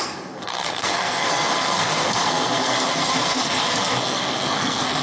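A sharp click, then a small motor whirring steadily for about five seconds, its pitch settling slightly lower about four seconds in.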